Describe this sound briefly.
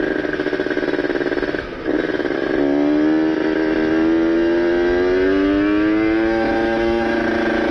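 Kawasaki Ninja RR's ported two-stroke single on a PWK 30 carburettor and ABRT20 exhaust, under way with the engine note climbing slowly.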